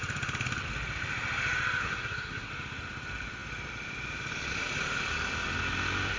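Bajaj Pulsar motorcycle's single-cylinder engine running steadily under way on the road, picked up by a camera mounted on the bike's handlebars.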